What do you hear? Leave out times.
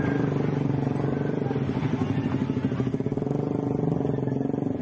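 A motor vehicle engine running steadily under loud, noisy commotion with some voices.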